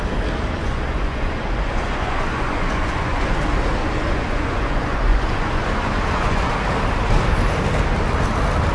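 Steady road traffic noise, a continuous low hum of vehicles.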